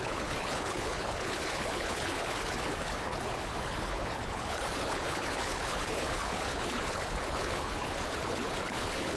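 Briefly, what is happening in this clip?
Running water of a stream, a steady, even rush with no clear breaks.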